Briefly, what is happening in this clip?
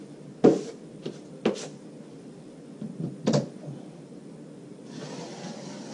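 Steel drywall trowel spreading joint compound on plasterboard joints: scattered short clacks and knocks of the metal tool.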